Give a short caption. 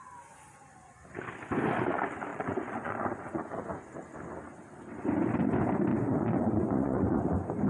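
Thunder.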